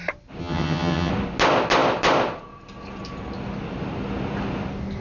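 Three sharp bangs about a third of a second apart, each ringing briefly, followed by a faint steady hum.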